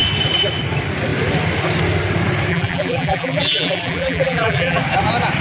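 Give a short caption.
Background chatter of a gathered group of people mixed with street traffic, with several short vehicle-horn toots scattered through.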